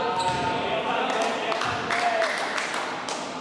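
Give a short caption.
Basketball game sounds in a large gym hall: a ball bouncing on the hardwood floor, footfalls and short high sneaker squeaks, and players' voices calling out, all echoing in the hall.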